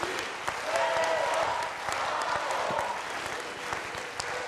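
An audience applauding steadily in a large hall, with a few voices calling out over the clapping.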